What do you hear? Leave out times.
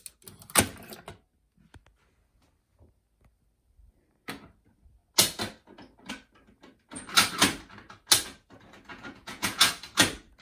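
Irregular sharp clicks and clunks of a fire alarm pull station's mechanism being worked and handled.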